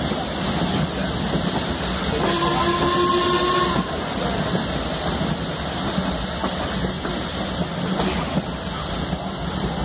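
A steam-hauled train running, with a steady rumble of the carriage on the rails. A locomotive whistle sounds once, about two and a half seconds in, held for about a second and a half.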